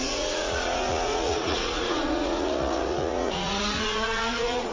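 Cars accelerating hard past one after another, engines revving loudly. The pitch climbs, drops about two seconds in, and climbs again, and a second engine's rising revs take over past the middle.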